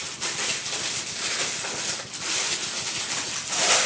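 Packaging rustling and scraping as statue parts are handled and unwrapped: a continuous crackly rustle, louder near the end.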